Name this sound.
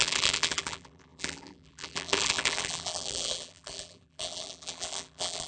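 coins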